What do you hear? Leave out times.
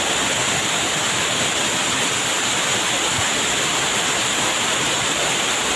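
Waterfall and stream water rushing in a steady, unbroken roar.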